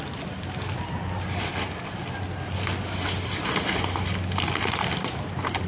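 Scattered sharp knocks and clicks, clustered about three and a half to five seconds in, over a faint low steady hum.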